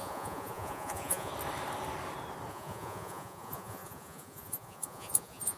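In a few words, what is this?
model airplane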